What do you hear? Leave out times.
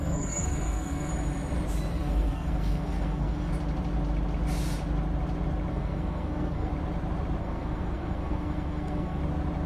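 Scania DC9 diesel engine of a Scania N94UD double-decker bus heard from the upper deck.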